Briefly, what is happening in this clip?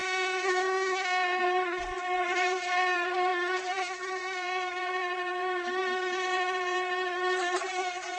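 Mosquito whining in flight.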